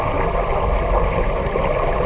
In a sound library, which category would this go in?
Sound effects > Natural elements and explosions